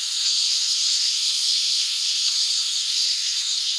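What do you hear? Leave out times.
Summer cicadas buzzing in chorus, a steady high-pitched shrill drone that grows gradually fainter.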